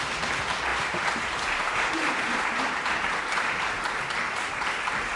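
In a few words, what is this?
audience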